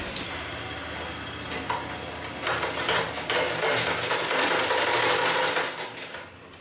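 Black domestic sewing machine stitching a seam through cotton fabric, its needle mechanism running in a steady rapid rhythm. It gets louder about two and a half seconds in, then dies away near the end.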